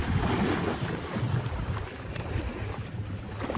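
Steady rush of wind buffeting a phone's microphone over water sloshing against the hull of a capsized boat alongside.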